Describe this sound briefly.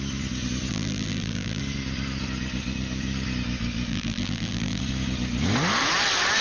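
Honda CBR250RR motorcycle engine and exhaust idling steadily.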